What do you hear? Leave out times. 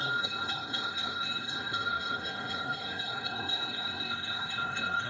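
A diesel locomotive running as it draws a passenger train slowly into a station, with a bell ringing steadily over it.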